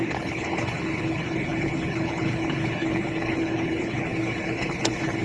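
Steady rushing noise of a lorry fire burning, with a constant hum underneath. Two sharp pops come near the end, from the lorry's burning firecracker cargo.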